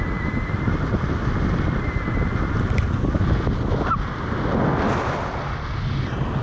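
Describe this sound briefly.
Steady rush of wind buffeting the camera microphone as the tandem paraglider flies through the air.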